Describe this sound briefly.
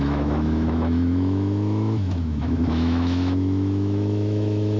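2020 Suzuki Hayabusa's 1340 cc inline-four engine heard from the rider's seat as the bike pulls away.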